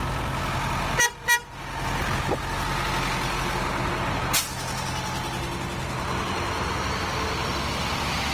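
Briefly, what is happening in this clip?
Small car driving, its engine and road noise a steady low hum heard from inside the cabin.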